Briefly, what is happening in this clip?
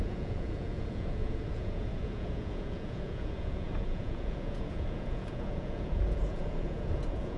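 Cabin noise of a Boeing 737-800 taxiing, heard from a window seat beside the wing: the CFM56 engines' steady idle hum over a low rolling rumble.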